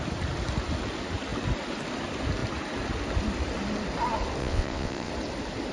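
Shallow mountain stream rushing steadily over a rocky bed, with irregular low gusts of wind buffeting the microphone.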